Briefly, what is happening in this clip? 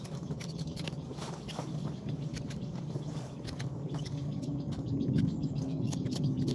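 Birds chirping over a steady low hum, with many small clicks and rustles of leaves and branches being handled.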